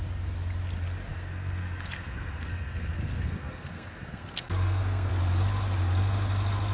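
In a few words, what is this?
motor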